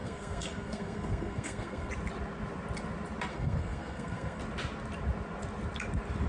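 Hand-eating sounds: fingers squishing and mixing rice and curry on steel plates, with chewing and a few scattered sharp clicks against the metal.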